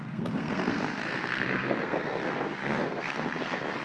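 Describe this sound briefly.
Motocross dirt bike engines revving, the pitch climbing and dropping again and again as the riders open the throttle and shift gear round the track. The sound changes abruptly several times.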